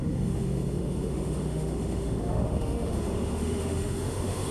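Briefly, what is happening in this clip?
Motorcycle engine running under way, with wind and road noise.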